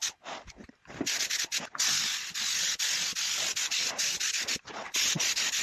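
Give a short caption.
Compressed-air gravity-feed spray gun spraying paint.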